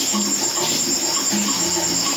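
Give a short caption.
Crickets chirping in a steady, fast, even pulse of high notes. Faint ticks of hands handling wire and tools sound now and then.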